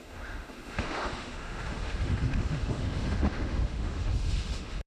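Wind buffeting a helmet-mounted camera's microphone, with the rumble and knocks of a mountain bike riding fast down a dirt trail. It grows louder about half a second in and cuts off suddenly near the end.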